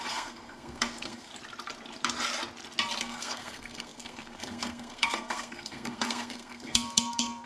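Steel ladle stirring a watery chicken gravy in a large metal pot: repeated wet sloshing and scraping strokes over a steady low hum, with sharper clinks of the ladle ringing against the pot near the end.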